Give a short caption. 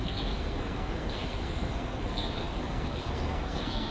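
A crow cawing in two runs of harsh, evenly spaced caws.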